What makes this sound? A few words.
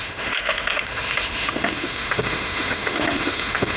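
paella pan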